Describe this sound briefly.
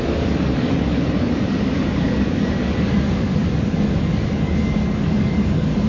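Harbour ferry's engines droning steadily, with rushing water from the wash around the hull.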